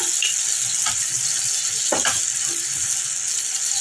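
Soy and chilli sauce simmering in a nonstick pan, a steady bubbling hiss, as cornflour slurry is stirred in to thicken it. A few light clicks and scrapes of a spoon and silicone spatula against the pan.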